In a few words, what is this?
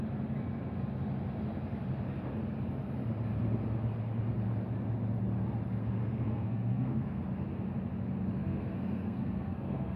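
engine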